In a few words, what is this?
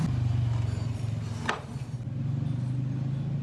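steel vise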